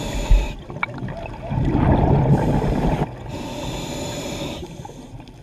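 Scuba diver breathing through a regulator underwater: two breaths, each a hiss of about a second to a second and a half, followed by quieter bubbling.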